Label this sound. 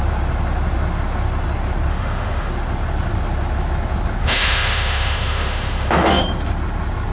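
truck engine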